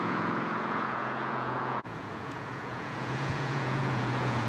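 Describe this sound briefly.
351 V8 of an XY Ford Falcon GT-HO tribute running as the car drives along the road, a steady deep engine note whose sound changes abruptly a few times between shots.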